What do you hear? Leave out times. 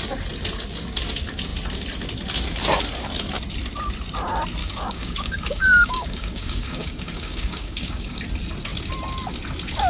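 A person making rapid, evenly spaced tongue clicks to call puppies.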